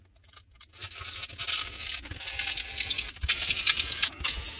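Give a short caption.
Hobby knife blade cutting through a styrofoam sheet, a scraping sound in several long strokes with short pauses between them.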